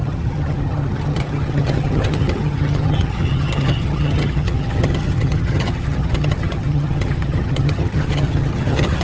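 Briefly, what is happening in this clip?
Cabin sound of an off-road tour vehicle driving over a rough rocky dirt track: a steady low engine and road rumble with frequent small rattles and knocks from the jolting ride.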